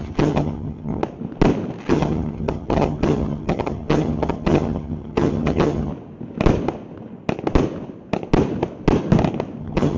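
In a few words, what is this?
firework cake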